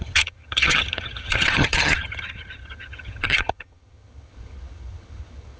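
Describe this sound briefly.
Dense crackling, clicking and scraping right at a dog-mounted action camera as the dog moves through dry leaf litter and undergrowth, twigs and leaves rubbing against the camera.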